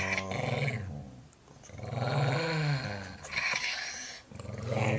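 A cocker spaniel growling in several long, rumbling growls with short pauses between, the pitch rising and falling within one of them: a warning growl at the person's face.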